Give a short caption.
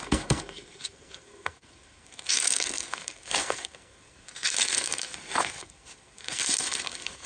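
Foam-bead slime being squeezed and stretched by hand, crackling and popping.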